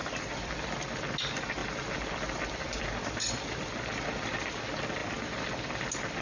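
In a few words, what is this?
rooster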